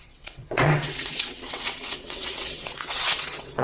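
Clear plastic wrapping crinkling and rustling as it is pulled off a pack of battery cells by hand. It starts suddenly about a second in and ends with one sharp, loud crackle of plastic near the end.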